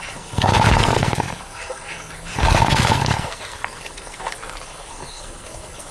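Male yacare caiman bellowing twice: deep, rough roars about a second long each, about two seconds apart. This is a courtship display of strength aimed at females.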